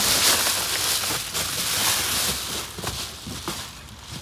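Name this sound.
foil window cover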